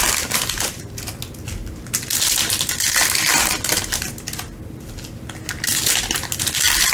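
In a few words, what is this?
card pack wrapper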